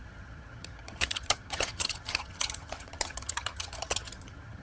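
A shiny metallic snack wrapper crinkling and crackling as it is handled in the hands. It is cut with scissors near the end.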